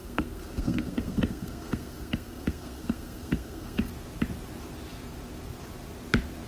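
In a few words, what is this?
stylus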